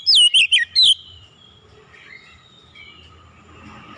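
Caged Oriental magpie-robin (kacer) calling loudly: a rapid run of clear whistled notes sliding up and down in pitch, which stops about a second in, leaving only faint background sounds.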